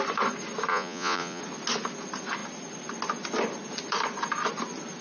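Scattered light clicks and taps of small mixer grinder parts being handled while rubber bushes are fitted to the motor mount, over a steady high-pitched tone.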